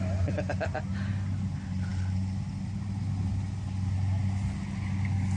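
Kubota DC95GM combine harvester's diesel engine idling with a steady low hum, and a few short knocks about half a second in.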